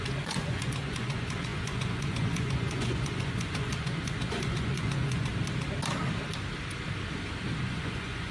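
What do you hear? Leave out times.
Automatic PVC coaster dispensing machine running: a steady low hum with many small clicks as the dispensing heads work over the mould.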